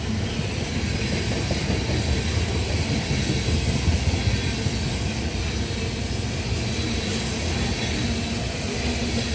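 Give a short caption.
A CN mixed freight train passing close by.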